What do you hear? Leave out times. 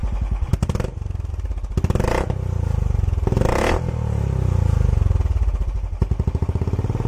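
Royal Enfield Classic 350 BS6's single-cylinder engine running through an aftermarket long-barrel short-bottle silencer.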